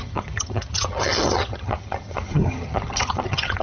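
Close-up eating sounds of raw prawn meat being chewed, with many wet clicks and crackles from mouth and prawn shell, and a louder, hissy wet burst about a second in lasting half a second.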